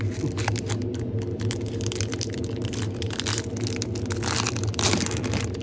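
Foil wrapper of a Pokémon Fusion Strike booster pack crinkling as it is worked and torn open by hand, in a dense run of irregular crackles, with a louder rustle about four and a half seconds in.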